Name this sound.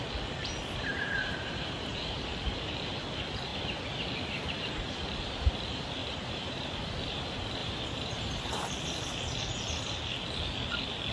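frog chorus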